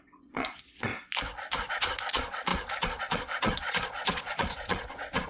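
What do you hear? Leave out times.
Chef's knife chopping celery stalks on a wooden cutting board: two single cuts.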